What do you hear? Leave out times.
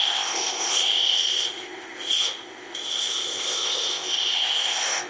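Hand-held turning gouge cutting a spinning walnut spindle on a wood lathe during rough turning.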